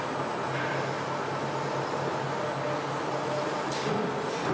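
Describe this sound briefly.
Arepa production line running: the motor-driven dough-sheeting rollers and conveyor belt make a steady mechanical hum.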